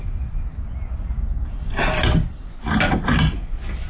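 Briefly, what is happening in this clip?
Heavy cast-iron bench vice being tightened under load with a steel pipe slipped over its handle: short clunks and squeaks from the handle and screw as it presses metal.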